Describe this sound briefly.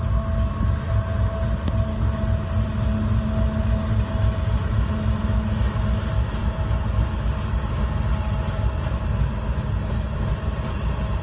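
CSX freight train rolling past.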